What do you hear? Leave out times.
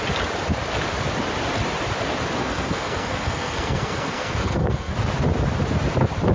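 Steady roar of river rapids with wind buffeting the microphone.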